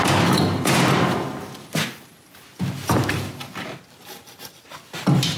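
Rough scraping and clunking as the aluminium hub carrier of a Jaguar E-Type's independent rear suspension is wrenched by hand on its splined half shaft, which is stuck fast in the hub. The loudest knocks come at the start and about a second in, with quieter ones later.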